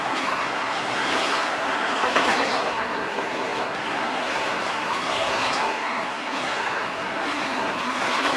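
Double-stack intermodal freight train rolling past: a steady, even noise of the container well cars' wheels on the rails, with scattered clicks as the wheels cross rail joints.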